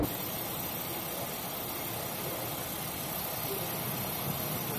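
A louder low rumble cuts off a quarter second in, giving way to a steady, even hiss of storm wind aboard a container ship in heavy seas, with no distinct events.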